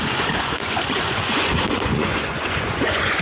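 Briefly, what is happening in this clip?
Seaside outdoor ambience: a steady hiss of wind and lapping water.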